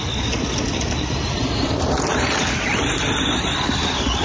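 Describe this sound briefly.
ARRMA Mojave 4S RC desert truck's electric motor whining up and down in pitch as it accelerates and drifts, with tyres scrabbling on loose dirt.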